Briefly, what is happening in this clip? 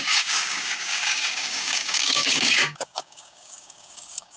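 Steel plastering trowel scraping and smearing lime render onto a curved earth-plastered wall, in a run of rasping strokes that break off abruptly one after another.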